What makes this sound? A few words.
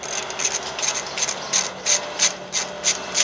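ratchet wrench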